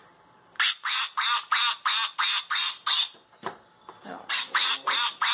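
Sound button of a children's duck sound book playing a recorded duck quacking: a quick run of about three quacks a second, a pause of about a second, then a second run.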